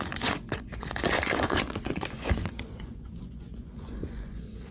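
Plastic foil wrapper of a baseball card pack being torn open by hand, a loud crinkling and tearing for about the first three seconds. It then drops to faint rustling as the cards are handled.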